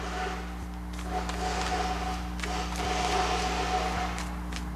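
Machinery running nearby where someone is at work: a steady hum throughout, with a steady whine from about a second in to past four seconds, and a few light clicks.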